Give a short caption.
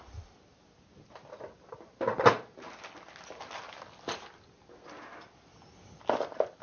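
Packaging being handled as a shipping box is opened.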